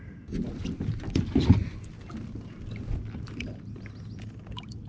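Knocks, clicks and rattles of someone moving about and handling gear in a small aluminum fishing boat, with a louder knock just under two seconds in.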